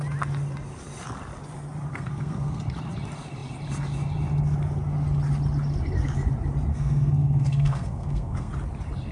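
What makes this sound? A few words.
wind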